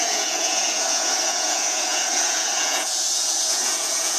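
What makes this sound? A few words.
steam locomotive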